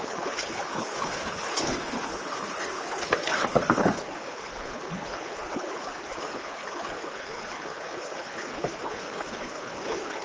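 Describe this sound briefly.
A shallow mountain stream runs steadily over stones.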